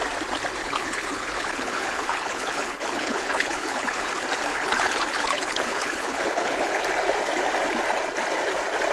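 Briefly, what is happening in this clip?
Shallow stream water running and trickling over rocks, steady throughout.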